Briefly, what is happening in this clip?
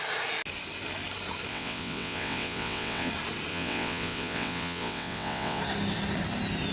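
Angle grinder grinding a steel kickstand part, a steady high whine that dips now and then as the disc is pressed into the metal.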